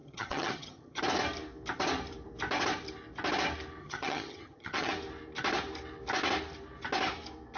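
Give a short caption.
Hydraulic shop press being pumped by its bottle-jack handle, a rhythmic metallic clack with each stroke, as it presses a new pinion bearing onto a differential pinion.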